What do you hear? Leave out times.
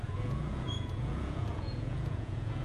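Yamaha Mio Sporty scooter's small single-cylinder engine running as it rides slowly through street traffic, a steady low drone heard from the rider's seat.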